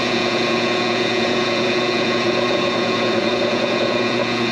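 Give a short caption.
Bench drill press running steadily with a motor hum and whine while its 0.090-inch bit drills an oiling hole through the exhaust bridge of an aluminium Wiseco piston.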